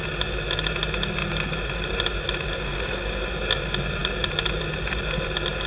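Steady hiss and hum from the camera, with a faint high whine of several steady tones and many small scattered ticks, typical of the stabiliser in an image-stabilised lens heard through a DSLR's built-in microphone.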